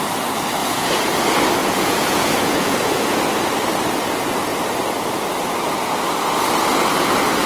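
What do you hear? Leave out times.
Ocean surf breaking and washing up a sandy beach: a steady rush of water and foam that swells louder several times as waves break.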